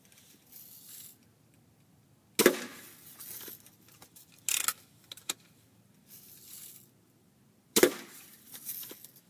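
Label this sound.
BB gun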